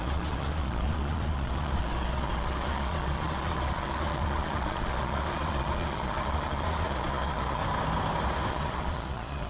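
A motor vehicle engine running steadily, a low rumble that drops a little in level near the end.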